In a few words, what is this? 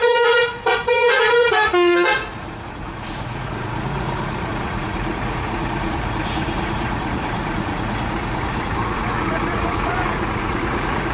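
bus horn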